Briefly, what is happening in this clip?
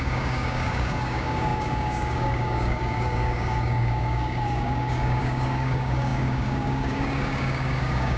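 Engines running steadily with a low drone and a steady whine while a Warn Zeon 12-S winch hauls a stuck dump truck loaded with stones.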